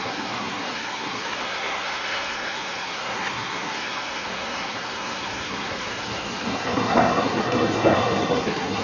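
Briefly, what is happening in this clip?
Steady rain falling through a thunderstorm.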